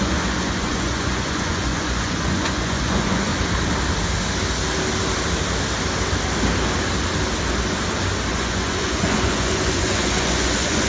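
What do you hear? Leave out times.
Steady running of packing-line conveyors and machinery: a constant low hum under an even hiss.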